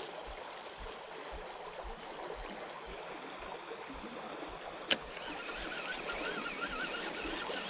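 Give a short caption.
Shallow river current rippling past a gravel bank in a steady wash.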